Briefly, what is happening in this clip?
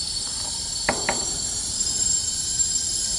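Steady high-pitched hiss of nitrogen flowing from the cylinder regulator through the manifold into the refrigerant lines, pressurising the system for a leak test.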